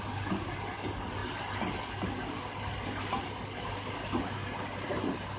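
Chicken and kabocha squash sizzling in miso sauce in a nonstick frying pan: a loud, steady hiss with a few faint clicks from a wooden utensil stirring them.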